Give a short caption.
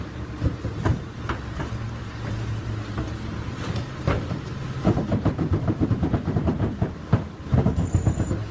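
Crane Carrier LET diesel garbage truck running as it pulls up and stops.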